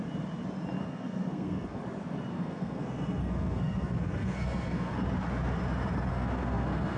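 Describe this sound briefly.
Small diesel shunting locomotive running with a steady low engine note as it hauls container wagons slowly along, mixed with road traffic noise.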